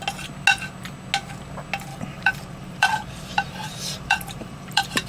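Wooden chopsticks clinking against a white bowl, about a dozen irregular light taps each with a short ring, the loudest about half a second in, as noodles are picked from the bowl.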